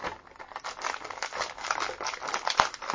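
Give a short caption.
Thin clear plastic blister tray crinkling and crackling irregularly as an action figure and its parts are pried out of it by hand.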